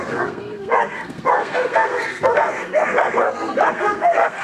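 A dog barking repeatedly, two or three barks a second.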